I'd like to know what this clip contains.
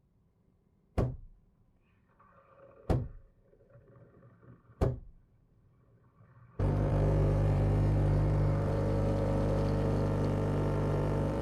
Soundscapes > Other
Bosch Tassimo coffee machine
I recorded the sound of my Tassimo coffee machine. The entire brewing process is recorded — from start to the finished cup of coffee. Recorded with a Zoom H1n and a Movo X1-Mini microphone mounted on a mini tripod.
coffee, coffee-machine, H1n, kitchen, MovoX1-mini, tassimo